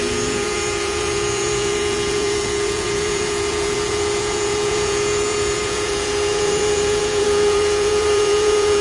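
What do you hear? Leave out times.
A steady hum.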